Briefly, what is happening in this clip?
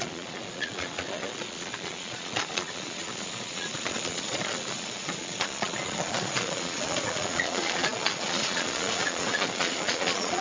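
Carriages of a 7¼-inch gauge miniature steam railway rolling and clicking over the rail joints, heard from on board.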